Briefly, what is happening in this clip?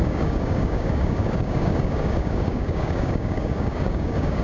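Phoenix bass boat under way at speed: a loud, steady rush of wind and water over the hull, with the outboard motor running underneath.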